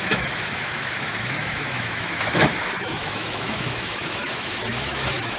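Toyota FJ Cruiser's 4.0-litre V6 running low and slow as it crawls over wet rocks, under a steady rush of running water. A sharp knock comes twice, the louder one about two seconds in.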